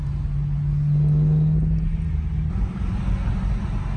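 Inside the cabin of a BMW E92 M3 on the move: the naturally aspirated 4.0-litre V8's steady low drone over tyre and road rumble. The hum swells a little about a second in, then gives way to a rougher rumble about three seconds in.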